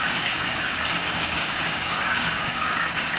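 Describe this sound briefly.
Concrete mixer machine with a two-pole tower lift running steadily, its engine driving the hoist that hauls the material bucket up the tower.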